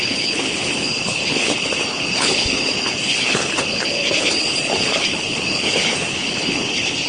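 A steady chorus of night-singing insects, with irregular footsteps and brush rustling from someone walking through the woods.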